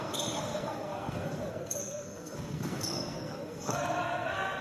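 Basketball game play echoing in a large gym: a ball bouncing on the hardwood-style court floor, sneakers squeaking sharply about four times as players cut, and players' voices calling out.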